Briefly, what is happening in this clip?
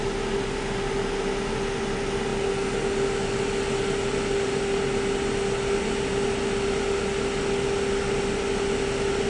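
Hot-air rework station blowing steadily over a logic board, a constant rush of air with a steady hum, while it heats an LP8550 backlight driver chip to desolder it.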